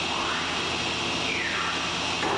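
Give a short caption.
Mazak SQT 250MY CNC turning center running: a steady mechanical hum with a constant motor whine.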